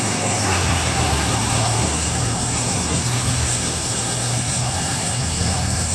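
Eicher 551 tractor's three-cylinder diesel engine running steadily under load as it pulls an implement through dry soil.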